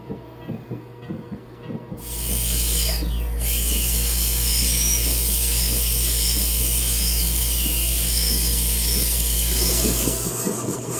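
High-speed dental handpiece (drill) running on a dog's tooth for about eight seconds, a loud steady hiss of air and water spray with a high whine that rises and falls over and over, starting about two seconds in and cutting off near the end.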